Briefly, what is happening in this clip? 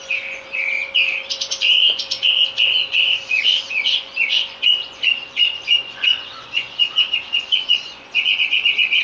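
Dawn chorus of several songbirds, with overlapping chirps and trills, a quick run of repeated notes, and short sweeping whistles.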